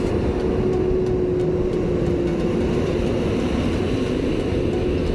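Large tractor's diesel engine running steadily under load while it pulls a reversible plough through the soil. It is a dense low rumble with a steady hum through it.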